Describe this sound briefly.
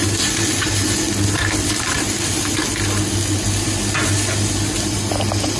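Salmon fillets frying on parchment paper in a pan, sizzling steadily with scattered crackles and pops.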